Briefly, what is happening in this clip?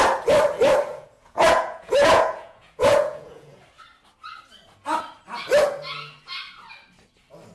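Rottweiler barking: a quick run of loud, sharp barks.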